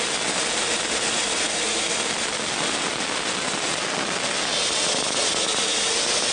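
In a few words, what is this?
drone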